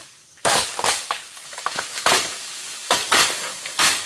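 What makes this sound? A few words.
chopping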